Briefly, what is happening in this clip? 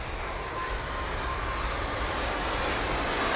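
Radio-controlled model aircraft flying past several times, the engine sound swelling and fading with each pass.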